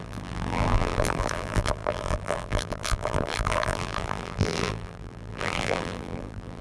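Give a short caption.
Handling noise from a camera being moved.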